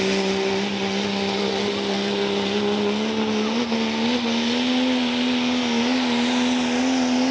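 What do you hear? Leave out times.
Diesel pulling truck (a Dodge Ram) with its engine held at high revs.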